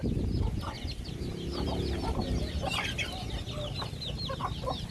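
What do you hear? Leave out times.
A flock of hens and chicks: adults clucking under a continuous stream of rapid, high-pitched chick peeps.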